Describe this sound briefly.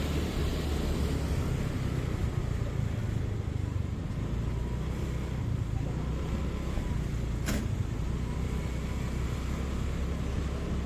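Motorcycle engine running steadily under way, with road noise, while riding through town traffic.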